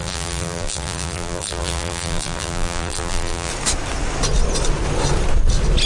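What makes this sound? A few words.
machete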